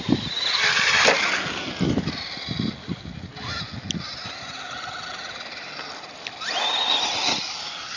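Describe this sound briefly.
Stock Traxxas Stampede 4x4 electric RC monster trucks on 2S LiPo batteries driving, their motors whining up in pitch as they accelerate, with tyre and chassis noise.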